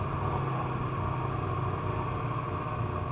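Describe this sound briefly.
Polaris 800 RMK snowmobile's two-stroke 800 twin with an SLP aftermarket pipe running steadily under way across snow.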